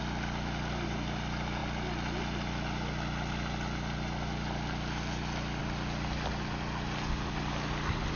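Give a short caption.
Engine-driven water pump running at a steady speed, its hum constant throughout, with water gushing out of the discharge hose and splashing into the shallow flood.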